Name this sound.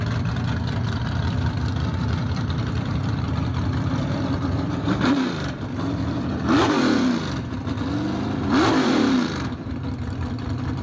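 car engine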